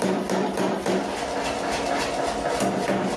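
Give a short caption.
Gas forge burner running with a steady roar while steel bars heat.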